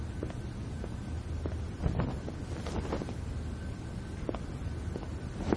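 Low, steady room rumble with soft, irregular footsteps of a man walking across a hard studio floor.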